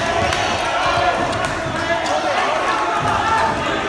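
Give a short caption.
Basketball game in a gym: a ball bouncing on the hardwood floor with players' and spectators' indistinct voices echoing around the hall.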